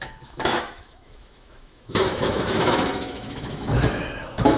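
Plastic spoon scraping through rice in a non-stick skillet: a couple of brief scuffs, then a loud, rapid rattling scrape lasting about three seconds, starting about two seconds in.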